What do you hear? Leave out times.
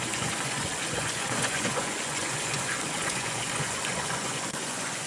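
Steady rush of running water.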